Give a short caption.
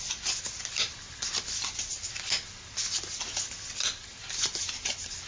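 Smooth-finished playing cards being laid one at a time onto a stack on a wooden table.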